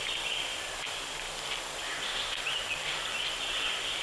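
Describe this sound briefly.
Woodland ambience picked up by a trail camera's microphone: a steady high-pitched outdoor sound with small ticks.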